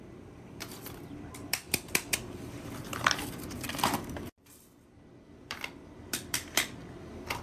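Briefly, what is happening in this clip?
Fidget toys being handled.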